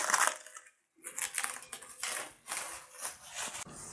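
Plastic cling film crinkling and crackling as it is handled and peeled off a glass bowl, in two bouts with a short silent break about a second in.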